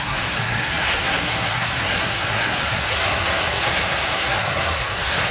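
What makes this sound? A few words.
jet airliner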